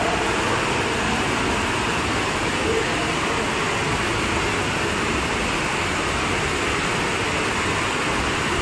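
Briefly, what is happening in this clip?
Floodwater rushing steadily through a street, a continuous even rush of water with no breaks.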